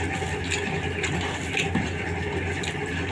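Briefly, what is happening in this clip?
Close-up eating sounds as khichuri is eaten by hand: wet chewing and many small mouth clicks and smacks, with fingers squishing and mixing the rice on a steel plate. A steady low hum runs underneath.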